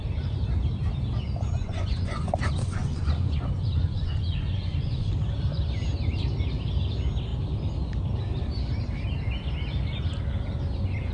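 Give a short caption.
Birds chirping over a steady low rumble, with a few faint light knocks.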